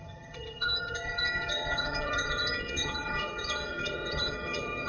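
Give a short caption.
A set of Zaphir chimes set swinging by hand, ringing as clusters of many bright sustained notes that fade slowly. The chiming comes in three waves.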